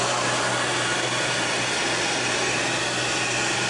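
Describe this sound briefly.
Micro-Vu optical comparator running with a steady fan whir and low hum.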